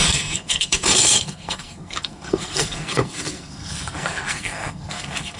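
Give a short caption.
Snap-off craft knife blade drawn through a foam glider wing along a steel ruler.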